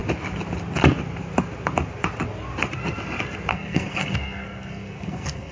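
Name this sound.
slime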